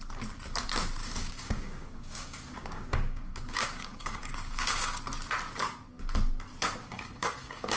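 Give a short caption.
Foil hockey card pack wrappers being torn open and crinkled, with cards shuffled in hand, in crackling bursts with short pauses.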